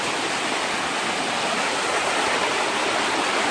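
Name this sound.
stream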